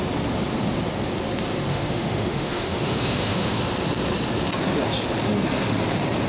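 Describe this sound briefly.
Fatty beef large intestine and tripe sizzling on a wire grill over charcoal.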